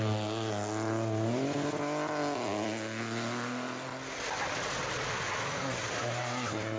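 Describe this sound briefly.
Rally car's turbocharged three-cylinder engine, a Peugeot 208 Rally4, driven hard through corners: the engine note falls and climbs again several times with lifts and gear changes, with a few sharp pops and tyre noise.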